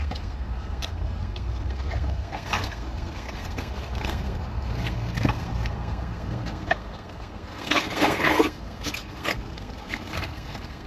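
A black plastic trash bag rustling while pieces of old roofing debris scrape and clatter as they are loaded into it. There are scattered small clicks throughout and a louder burst of crinkling about eight seconds in.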